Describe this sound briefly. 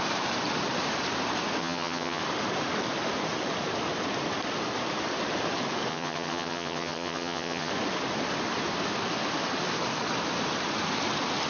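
River water rushing over rocky rapids, a steady unbroken rush of white water.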